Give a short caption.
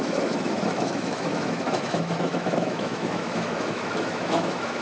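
Diesel engines of a Class 35 'Hymek' and a Class 14 diesel-hydraulic locomotive running as the coupled pair move slowly past, a steady engine drone over rumble.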